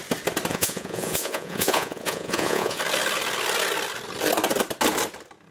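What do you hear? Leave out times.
Buster Xcalibur and Vise Leopard Beyblade Burst tops spinning in a Takara Tomy B-09 stadium, grinding across the plastic floor and clashing against each other and the clear wall. The sound comes in three rounds with dead-silent cuts between them. Each round opens with a sharp clack, and the rattle fades as the tops slow down.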